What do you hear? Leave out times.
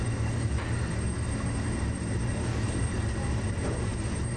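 Steady low roar of commercial kitchen equipment, with a faint high whine.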